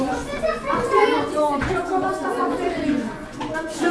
Court-St.-Étienne, Belgique - The nursery
A nursery, inside the Sart school. It looks like dissipated, but children are really working !